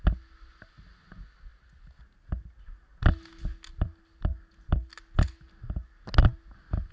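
Footsteps on a hard floor with the worn camera knocking and rattling at each stride, irregular thumps that come faster in the second half. A faint steady hum comes in about three seconds in.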